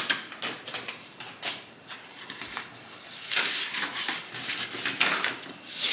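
Paper rustling and crinkling as an envelope and a folded letter are handled and unfolded. It comes in short, irregular rustles, louder from about three and a half seconds in.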